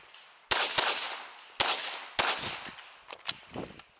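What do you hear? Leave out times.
CZ Tactical Sport Orange pistol firing a fast string of about fifteen shots, mostly in quick pairs, each with a short echo.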